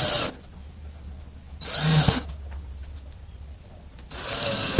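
Cordless drill/driver with a Phillips bit driving screws into half-inch plywood panels. It runs in three bursts of a steady high whine: two short ones and a longer one near the end, with a couple of low knocks as the screw seats.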